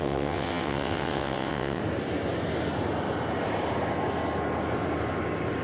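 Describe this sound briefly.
Embraer 175's twin turbofan engines, first a steady jet rush while taxiing.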